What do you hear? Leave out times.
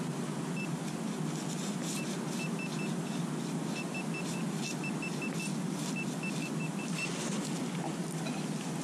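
Orange Garrett Pro-Pointer pinpointer beeping in runs of short, rapid, high beeps as its tip is worked over a buried target in the grass, the beeping a sign that it is close to the metal. A steady low rumble sits underneath, with a few light rustles and clicks.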